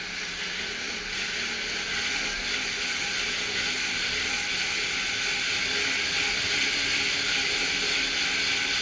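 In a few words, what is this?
snowmobile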